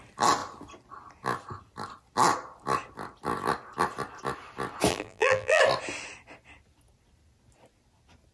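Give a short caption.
Grunting polka dot pig dog toy grunting as a dog bites and squeezes it.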